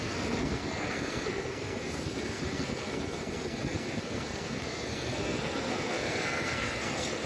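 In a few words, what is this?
freight train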